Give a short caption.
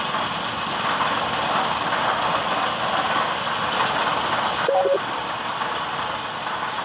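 Spray-painting equipment running steadily: a workshop air compressor with the hiss of a gravity-feed spray gun.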